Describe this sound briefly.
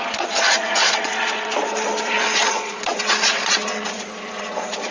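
A spreader scraping and smearing two-part epoxy fairing compound on a mixing board, in a quick, irregular run of scrapes, as the two parts are folded together.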